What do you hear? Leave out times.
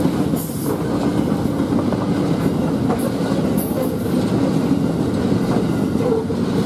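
Narrow-gauge diesel-hauled loaded grain train: the locomotive draws near.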